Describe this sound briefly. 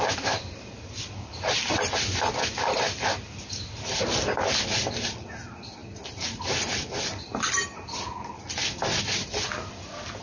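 Stone grinding on stone: a hand-held grinding stone rubbed back and forth over a flat stone slab (sil-batta) to grind wet spice paste, in repeated bouts of quick rasping strokes with short pauses between.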